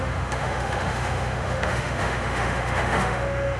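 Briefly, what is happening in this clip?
Kobelco excavator's diesel engine running steadily with a thin, steady whine.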